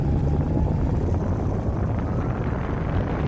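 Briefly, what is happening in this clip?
1992 Kawasaki Zephyr 550's air-cooled inline-four engine running under way, with wind rushing over the microphone.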